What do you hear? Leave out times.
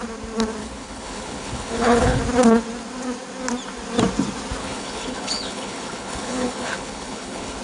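Honeybee colony buzzing steadily from an open hive. A few knocks and thumps of wooden hive frames being handled come through.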